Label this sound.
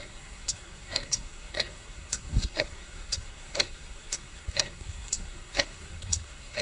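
clock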